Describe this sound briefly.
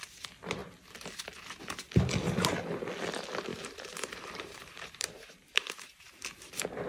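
Hands squeezing and crushing a heap of loose, powdery gym chalk: soft crunching and crackling that comes in several bouts, each starting with a sharper crunch as the hands press into the powder.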